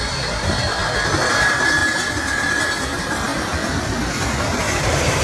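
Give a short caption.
Jet engines of a Boeing 747 flying low overhead on final approach: a steady, loud roar with a thin whining tone through it for a moment.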